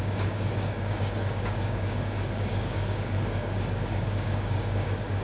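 A coloured pencil scratching faintly across paper as a word is written, over a steady low hum that is the loudest sound throughout.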